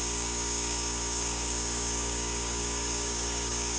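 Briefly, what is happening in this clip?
Sandblast cabinet gun hissing steadily as it blasts abrasive media against a small metal bracket, etching the surface for coating. Under it, a shop air compressor runs with a steady low hum; the whole sound is loud and unbroken.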